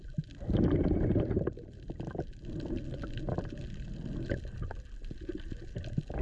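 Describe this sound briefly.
Water sloshing and gurgling right at a spearfisher's camera in the sea, with several louder surges of churning water.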